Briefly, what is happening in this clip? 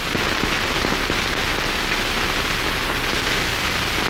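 Steady hiss with scattered faint crackles and clicks: surface noise of a worn early-1930s optical film soundtrack, with no speech.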